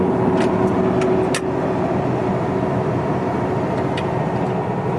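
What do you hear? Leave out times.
John Deere combine harvester running steadily while cutting wheat: a continuous engine drone mixed with the rush of the threshing machinery.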